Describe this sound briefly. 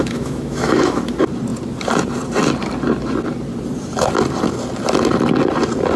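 Biting and chewing dry, powdery white chunks.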